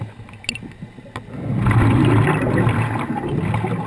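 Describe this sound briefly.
Scuba diver breathing through a regulator underwater.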